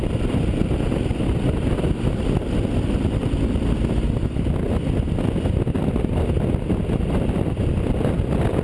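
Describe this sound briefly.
Yamaha XT1200Z Super Ténéré's parallel-twin engine running at cruising speed, mixed with wind noise, as a steady low rumble. It is heard through a GoPro housing with an open back door, which lets the wind and engine in unmuffled.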